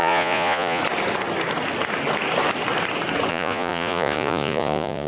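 Audience applauding, a dense patter of many hands clapping. A long high cheer carries over the first second.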